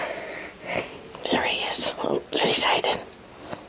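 A person whispering a few short phrases, with brief pauses, stopping a little after three seconds.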